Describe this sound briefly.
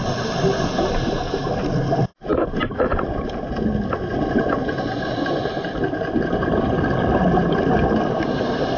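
Scuba diver breathing through a regulator, heard underwater on the camera's microphone.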